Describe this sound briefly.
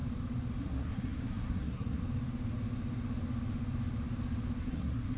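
Scania bus engine idling steadily with the bus at a standstill.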